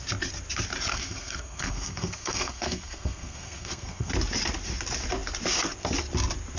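A small cardboard retail box being opened and unpacked by hand: irregular rustling and scraping of card, with a few sharp taps and flap clicks, busiest in the second half.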